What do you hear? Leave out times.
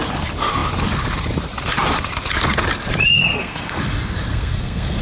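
Downhill mountain bike ridden fast over a rooty dirt trail: wind buffeting the microphone over a steady tyre rumble, with the bike clattering and rattling over bumps.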